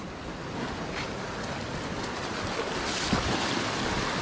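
Sea surf washing and foaming over a rocky shore ledge, swelling louder about three seconds in as a wave rushes across the rock.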